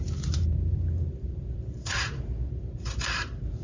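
Kitchen knife cutting through a red onion on a wooden chopping board: a few separate cuts, near the start, about two seconds in and again a second later, over a low steady hum.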